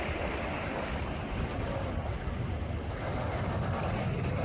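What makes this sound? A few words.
waves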